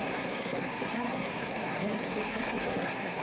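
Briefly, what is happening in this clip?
Shallow, clear stream flowing over stones and pebbles: a steady rippling water sound.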